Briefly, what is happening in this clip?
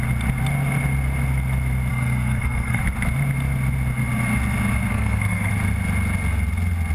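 Onboard sound of the camera vehicle's engine running steadily at moderate revs on a slow lap.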